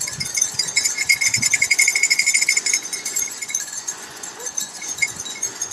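Small bells on the hounds' collars jingling as the dogs move about, busiest and loudest from about a half to two and a half seconds in.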